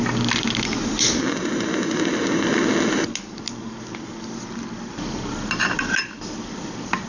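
A butane lighter clicks, then hisses steadily for about two seconds as it lights the miniature stove, and cuts off suddenly. Scattered light clicks and taps of small pieces being handled follow.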